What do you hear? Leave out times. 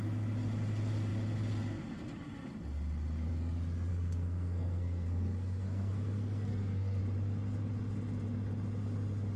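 Heavy diesel engine of earthmoving machinery running hard under load.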